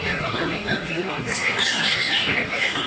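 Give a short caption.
Many caged songbirds singing at once in a contest, a white-rumped shama (murai batu) among them: a dense mix of overlapping whistles, quick trills and falling notes.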